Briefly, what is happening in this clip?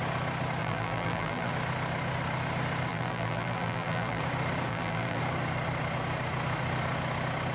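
Off-road 4x4's engine idling steadily.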